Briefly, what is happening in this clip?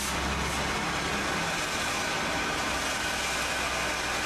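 Oxy-fuel gas cutting torch burning with a loud, steady rushing hiss as its flame is adjusted from a yellow fuel-only flame to a blue cutting flame.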